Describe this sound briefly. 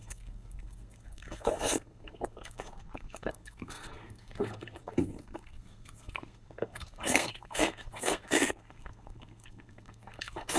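Close-miked biting and chewing of a whole pale green squash: irregular wet crunches and mouth smacks over a steady low hum.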